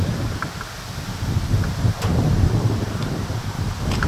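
Wind buffeting the microphone: an uneven low rumble that swells and dips, with a few faint ticks above it.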